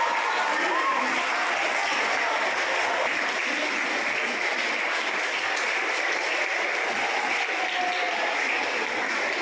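Large audience of schoolchildren applauding steadily, a dense sustained clapping.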